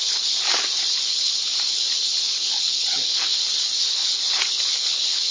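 Steady high insect drone of a tropical forest, with a few faint short calls and soft rustles over it.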